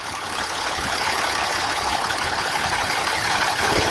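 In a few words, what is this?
diesel engine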